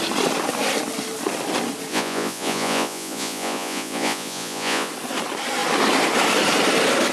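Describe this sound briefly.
Snow scraping under edges while riding down a groomed ski slope, with wind rushing over the microphone.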